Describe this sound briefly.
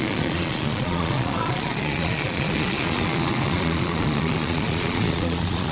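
Light cargo truck's engine running as it drives slowly along a busy street.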